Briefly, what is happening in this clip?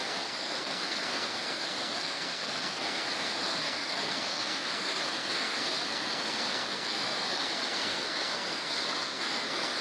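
River in flood: fast brown water rushing and churning through rapids, a steady, unbroken rush of whitewater.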